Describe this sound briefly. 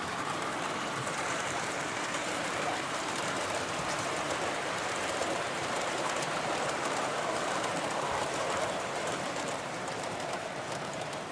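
O gauge model train running past on its track: a steady rolling rumble of metal wheels on the rails.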